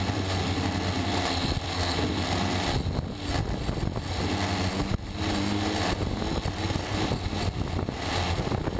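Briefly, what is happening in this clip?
T580 quadcopter's electric motors and propellers buzzing loudly and steadily, with small shifts in pitch as the throttle changes. Heard from a camera mounted on the airframe right beside a spinning propeller.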